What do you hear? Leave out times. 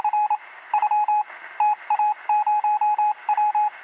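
Morse-code-style telegraph beeping: a single high tone keyed on and off in quick short and longer pulses, over a thin radio-like hiss.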